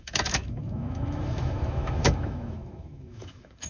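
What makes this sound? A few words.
handling noise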